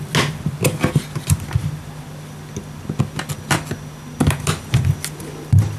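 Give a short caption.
Scattered sharp clicks and taps of a metal pry tool against the aluminium back cover of a Huawei Ascend Mate 7 smartphone as the cover is prised off.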